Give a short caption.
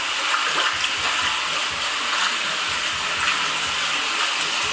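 Steady rush of running water in a flooded house, heard through a phone's speaker.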